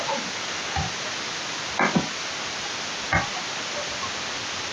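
Five short, sharp computer mouse clicks, roughly a second apart with two close together about two seconds in, over a faint steady hiss.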